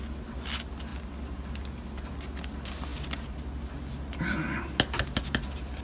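Baseball cards being handled and sorted by hand: scattered light clicks and rustles of card stock, coming more often in the last couple of seconds, over a low steady hum.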